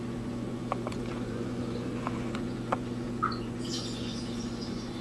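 Steady hum of an aquarium filter pump, with a few sharp clicks and taps as turtles' shells and claws knock against the rocks, and a short stretch of faint high squeaking about three and a half seconds in.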